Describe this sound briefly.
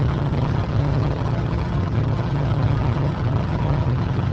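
Speed boat's engine running steadily at speed with a strong low drone, under an even rush of wind and water.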